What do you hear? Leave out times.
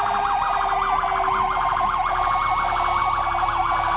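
Several fire truck and ambulance sirens sound at once, their wails overlapping and rising and falling.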